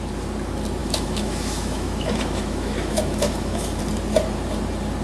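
A steady low hum with a faint higher tone above it, and scattered faint clicks and rustles here and there.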